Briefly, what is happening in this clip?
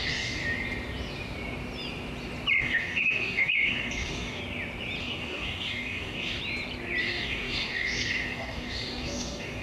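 Songbirds singing.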